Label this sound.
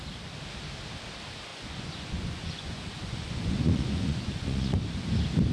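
wind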